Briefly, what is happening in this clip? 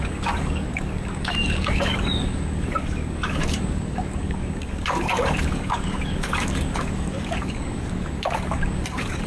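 Water splashing and trickling in irregular bursts, with a few short high chirps now and then.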